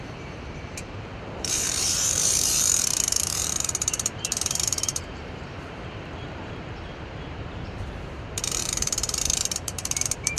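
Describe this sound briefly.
Centrepin reel's ratchet check clicking rapidly while a hooked carp is played: two long runs of fast clicks early on.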